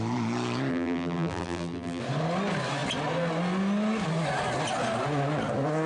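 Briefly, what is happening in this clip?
Rally cars at full attack on a tarmac stage, several passing one after another: engines revving hard and rising and falling in pitch through gear changes, with tyres squealing at times.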